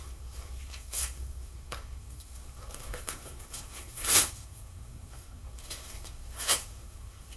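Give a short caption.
Paper being torn by hand.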